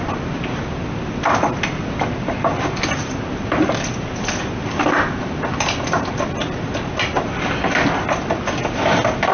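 Hands working a seasoned porgy around in thick batter in a plastic tub: irregular soft wet squelches and small taps. The loudest come about one and a half seconds in, about halfway through and near the end.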